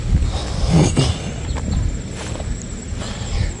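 Footsteps and rustling through tall grass and weeds, a few soft steps spread over the four seconds, over a steady low rumble.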